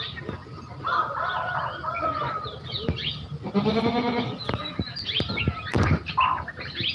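A goat bleating a few times, mixed with handling knocks and a sharp thump about six seconds in.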